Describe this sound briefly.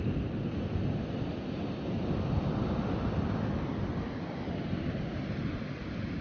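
Gusty wind buffeting the microphone in a continuous low rumble that swells and eases, with the wash of ocean surf underneath.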